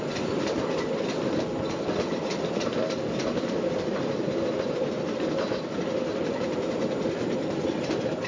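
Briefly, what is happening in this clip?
Steel wheels of a ride-on live-steam scale train rolling along the track: a steady rumble with scattered clicks from the rail joints.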